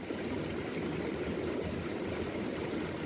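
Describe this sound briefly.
Small stream flowing, a steady rush of water.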